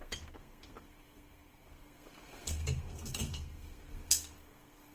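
A few light clicks and knocks from painting tools being handled on a tabletop: one click soon after the start, a cluster of knocks with a soft thud around the middle, and a sharper tap near the end.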